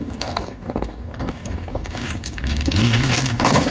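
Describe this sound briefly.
Irregular light clicks and metallic rattling from a tape measure being handled and pulled out.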